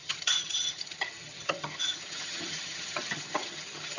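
Chopped onions sizzling in hot oil in a nonstick pan, with a wooden spatula stirring them and clicking against the pan now and then. The sizzle grows steadier and fuller about two seconds in.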